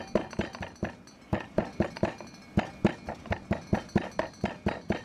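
Pestle pounding peanuts in a stone mortar: a steady run of sharp knocks, about four or five a second.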